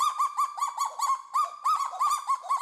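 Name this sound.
birds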